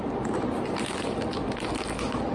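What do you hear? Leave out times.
A plastic snack bag crinkling as a hand rummages in it, mixed with crisp crunching as imo kenpi, hard fried sweet potato sticks, are chewed; irregular crackles and crunches throughout.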